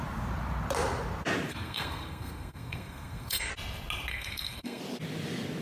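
A few light clinks and ticks, scattered and short, over a faint low rumble that fades about a second in.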